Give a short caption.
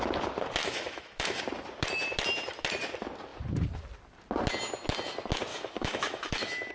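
A shot timer's start beep.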